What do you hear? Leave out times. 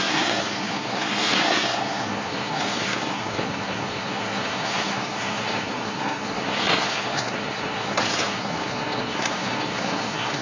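Steady rushing hiss of river water at the bank, with a few short splashes as a pug wades in the shallows.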